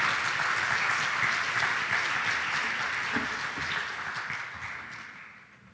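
Audience applauding, loudest at first and dying away over the last couple of seconds.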